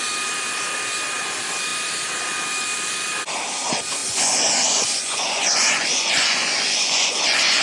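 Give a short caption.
Vacuum cleaner with hose and wand running.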